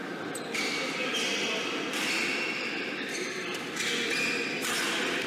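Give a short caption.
Badminton rally.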